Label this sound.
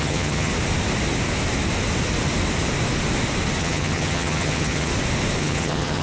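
pink noise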